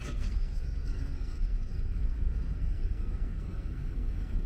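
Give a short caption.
Steady low rumble of a car driving along a highway, heard from inside the cabin: engine and tyre noise.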